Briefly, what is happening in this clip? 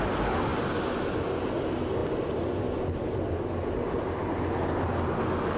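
Riding noise from a bicycle-mounted action camera at about 25 km/h: a steady low rumble of wind on the microphone and tyres on the road.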